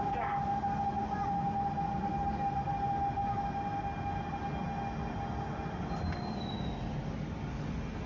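Siemens C651 MRT train slowing to a stop at an underground platform, heard from inside the car: a steady running rumble with a high whine that fades as the train slows.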